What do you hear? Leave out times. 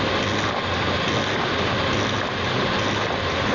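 Paper-handling printing and finishing machines running, feeding and moving printed sheets with a steady mechanical clatter. The sound changes character abruptly several times as different machines are heard.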